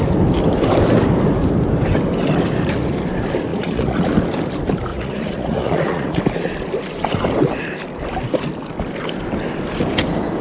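Sea water washing and sloshing against an inflatable kayak, with wind buffeting the microphone: a steady rush with scattered small splashes and knocks.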